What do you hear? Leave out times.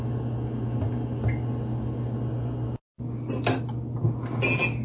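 A steady low hum runs under everything.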